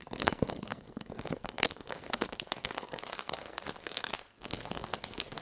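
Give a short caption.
A Doritos snack bag of metallized plastic film crinkled and squeezed by hand close to the microphone: a continuous run of dense crackles.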